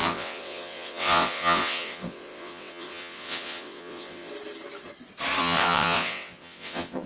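Thin plastic shopping bag crinkling and rustling in three loud bursts as it is opened and handled, with a few sharp clicks near the end.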